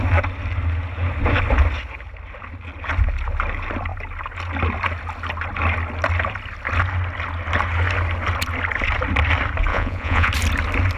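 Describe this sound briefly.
Rushing, splashing whitewater of a breaking wave around a stand-up paddleboard's nose, with wind buffeting the board-mounted action camera's microphone as a heavy rumble.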